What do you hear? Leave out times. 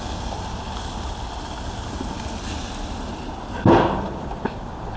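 Steady hiss of a gas grill with chicken cooking on it.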